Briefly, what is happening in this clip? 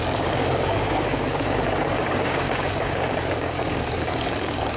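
An engine idling steadily.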